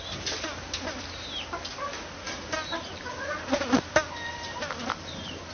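Domestic hens clucking in short calls, loudest a little past the middle, with scattered small clicks over a low steady hum.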